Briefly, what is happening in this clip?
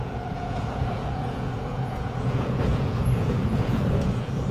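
Kawasaki Nippon Sharyo C751B metro train running at speed, heard from inside the carriage.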